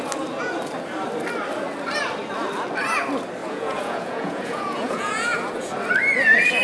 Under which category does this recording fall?
Soundscapes > Urban